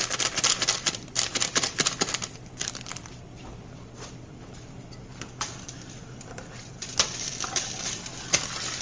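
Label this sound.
spoon stirring pot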